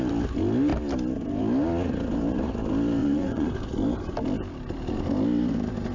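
KTM 300 XC two-stroke dirt bike engine, ridden on a trail with the throttle worked on and off, its pitch rising and falling about once a second.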